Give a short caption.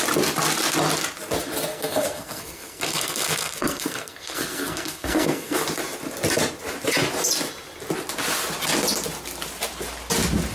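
Handling sounds of packing a boxed MIG/MAG welding torch hose package: plastic wrap rustling and irregular knocks of the cardboard box and its lid as it is closed and set into a carton.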